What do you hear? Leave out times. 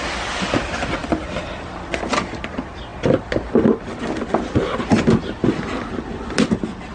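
Seed packets being handled: irregular light knocks, clicks and rustling.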